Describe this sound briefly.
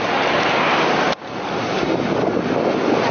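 Steady rushing noise of jet airliners on an airport apron.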